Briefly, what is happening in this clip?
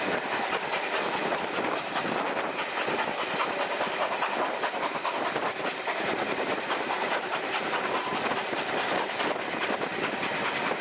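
A steam-hauled passenger train running, led by NSW C36-class steam locomotive 3642: a continuous clatter of carriage wheels on the rails.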